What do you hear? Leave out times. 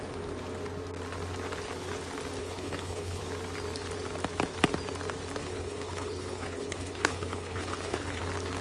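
Steady rain with occasional close drops ticking sharply.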